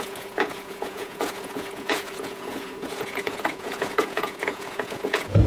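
Hands kneading a stiff durum-semolina sourdough dough in a glass bowl: faint, irregular squishes of the dough and light taps of fingers against the glass, with one sharper tap about one and a half seconds in.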